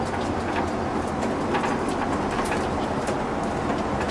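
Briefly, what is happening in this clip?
Cabin noise inside a moving vehicle: steady road and engine noise with frequent small clicks and rattles.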